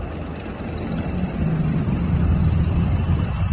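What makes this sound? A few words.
bicycle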